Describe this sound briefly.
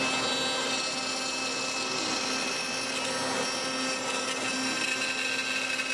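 An X-Carve CNC router spinning a 1/8-inch straight flute bit and cutting out circles in a wooden blank.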